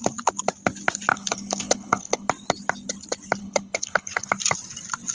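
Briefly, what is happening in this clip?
Wooden pestle pounding turmeric slices in a small mortar.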